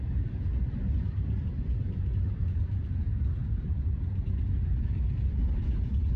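CSX freight train passing close by: a loud, steady low rumble.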